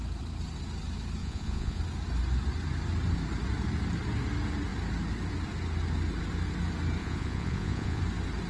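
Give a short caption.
Steady low traffic rumble.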